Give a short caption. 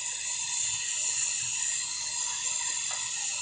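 Gas brazing torch flame hissing steadily as it heats and brazes the joint at the head of a copper refrigerator filter-drier.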